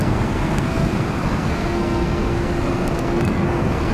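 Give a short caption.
2008 Yamaha R1 race bike's inline-four engine running at high, steady revs at speed, under heavy wind rush on the onboard microphone.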